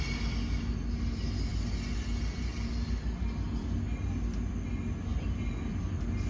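Steady low rumble of a passenger train in motion, heard from inside the coach: wheel and track noise through the car body with no horn.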